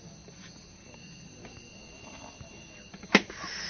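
Crickets chirring steadily at night. About three seconds in comes a single sharp knock, then a brief scraping rustle, as plastic dishes and a food container are handled.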